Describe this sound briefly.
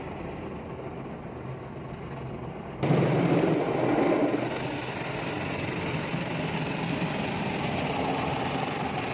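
Rotating brushes of an automatic car wash scrubbing over the car's windscreen and body, heard from inside the car.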